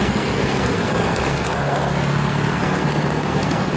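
Engine of a rail maintenance train running steadily as it passes along the track, a low hum over a constant noisy rumble.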